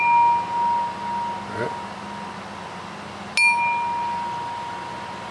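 A 24% lead crystal glass tapped twice, about three and a half seconds apart. Each tap gives a sharp click and then a clear, bell-like ring at one steady pitch that fades slowly over a couple of seconds. A long, clear ring like this is the mark of high-lead crystal.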